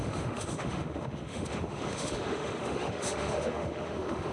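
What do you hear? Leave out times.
Wind noise on the microphone of a moving motorcycle, with the motorcycle's engine running underneath as it rides along.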